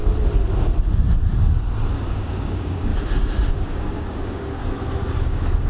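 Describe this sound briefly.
Wind buffeting a helmet-mounted microphone on a moving motorcycle, over the low rumble of a Suzuki SVF650 Gladius V-twin engine and tyres on a wet road.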